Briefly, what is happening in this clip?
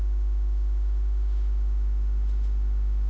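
Loud, steady electrical mains hum: a low buzz with a long stack of overtones, unchanging throughout.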